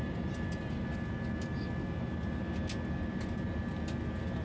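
Airbus A320 cabin noise during the climb after takeoff: the steady roar of the jet engines and rushing air, with a constant high engine whine over it. A few small clicks are heard, the clearest about two and a half seconds in.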